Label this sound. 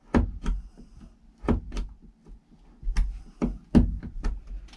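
hand tool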